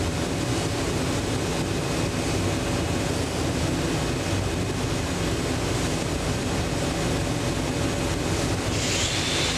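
Steady hiss and low rumble of a welding booth during a TIG pass on a 2-inch carbon-steel pipe coupon. About nine seconds in, a brighter, higher hiss joins it.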